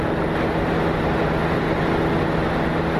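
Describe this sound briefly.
Light propeller aircraft's engine running at a constant setting: an even, unbroken drone with a steady low hum that holds one pitch.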